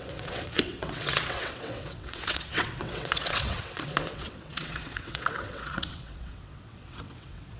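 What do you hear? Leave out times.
Floam slime mixed with clay being pressed, poked and stretched by hand: the foam beads crunch and the sticky slime crackles and pops irregularly.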